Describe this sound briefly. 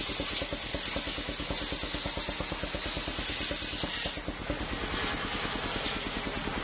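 Engine-driven homemade mobile sawmill running steadily, its large circular blade ripping lengthwise through a waru log. The engine chugs evenly under a constant cutting hiss.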